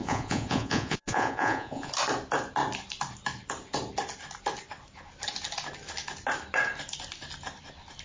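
Wooden pestle pounding in a mortar, working a lump of palm sugar into shrimp-paste chili paste: a steady run of dull knocks, about three a second, lighter in the second half.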